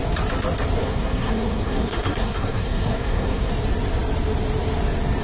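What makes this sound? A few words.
blade tensioner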